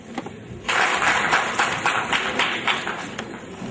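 Audience applause breaking out about a second in, a dense patter of many hands clapping that fades after a couple of seconds.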